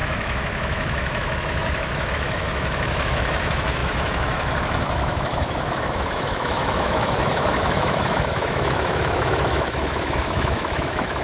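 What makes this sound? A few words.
truck engine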